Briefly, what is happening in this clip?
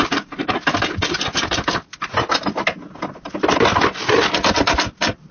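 Metal hand tools and bolts at work on a winch bumper's mounting brackets: runs of rapid clicking like a ratchet wrench, with loose hardware clinking in between.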